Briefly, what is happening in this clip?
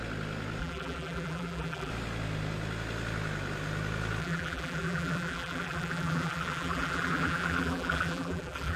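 Land Rover Defender 90's 2.5-litre five-cylinder Td5 turbodiesel driving on a dirt track. Its engine note builds in level and pitch as it approaches.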